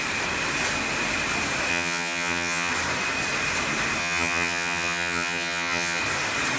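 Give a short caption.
Roll-to-roll screen printing line running.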